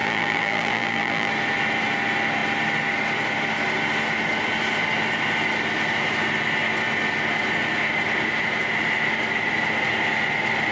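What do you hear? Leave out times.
WEIMA WL 5 single-shaft wood shredder running, its 15 kW motor driving the 80 cm cutting rotor with a steady hum and whine.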